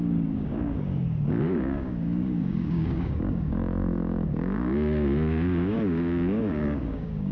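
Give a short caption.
Motocross bike engine heard from on board, revving up and falling back again and again, with sudden drops in pitch as the throttle is closed or a gear is changed.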